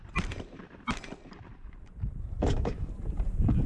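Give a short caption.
Gunfire in a timed 3-Gun stage: a shotgun fired in quick strings over a loud low rumble for the first two-thirds.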